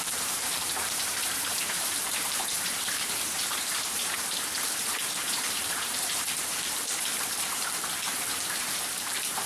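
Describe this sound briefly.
Heavy rain falling steadily, with scattered sharp ticks of individual drops hitting a surface.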